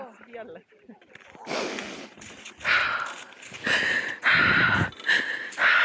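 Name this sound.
breathing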